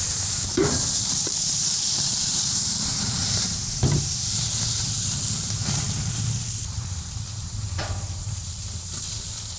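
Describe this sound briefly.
Marinated flank steaks sizzling as they sear on the hot grates of a gas grill over the flames of its sear burner.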